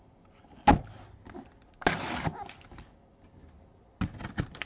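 Cardboard box being handled with gloved hands: a sharp knock of the box against the table about a second in, a brief scraping tear of cardboard or tape about two seconds in, then a quick run of taps and rustles near the end.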